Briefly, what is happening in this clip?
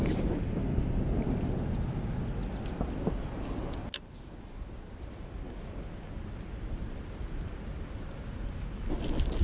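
Wind buffeting the microphone.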